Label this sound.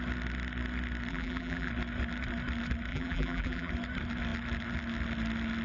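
snowmobile engine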